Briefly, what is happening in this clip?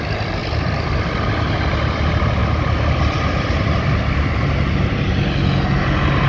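Engines of several vintage tractors running as they drive past one after another.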